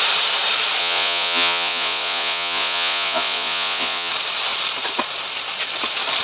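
Onion and tomato masala sizzling steadily in a stainless steel pot while a wooden spatula stirs it, with light scattered knocks of the spatula against the pot.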